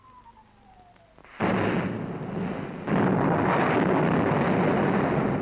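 An artillery shell whistles in, falling in pitch, then two shell explosions: one about one and a half seconds in and a louder one about a second and a half later, whose rumble fades slowly.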